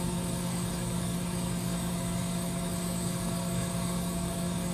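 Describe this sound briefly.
SNK HPS-120B five-axis horizontal CNC profiler machining a long workpiece under flood coolant: a steady machine drone with a strong, even hum and a hiss of coolant spray that hold unchanged throughout.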